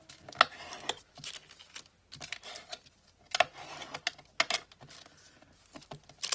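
Thin parchment paper being folded and creased by hand against a cutting mat with a bone folder. It makes an irregular scatter of short crinkles, taps and scrapes.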